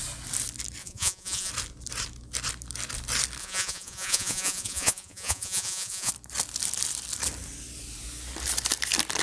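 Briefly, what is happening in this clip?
Crinkling and rustling of thin plastic gloves and food wrapping being handled.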